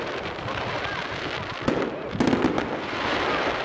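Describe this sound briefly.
Fireworks display: aerial shells bursting one after another, with crackling between the bangs.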